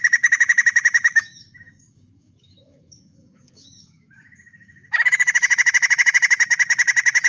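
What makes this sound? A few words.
laughingthrush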